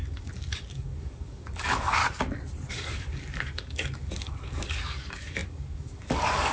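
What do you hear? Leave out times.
Thick lightweight spackling being stirred by hand in a bowl: faint, irregular scraping strokes with small clicks as the utensil works through the paste.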